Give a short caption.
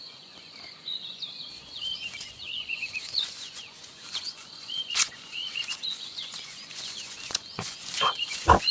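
Small birds chirping and trilling over quiet outdoor ambience.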